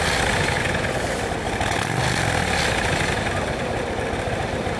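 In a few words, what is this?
motorcycle engine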